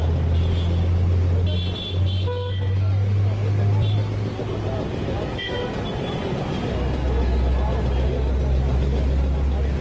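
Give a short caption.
Road traffic noise, with a vehicle engine running, several short horn toots and voices in the background.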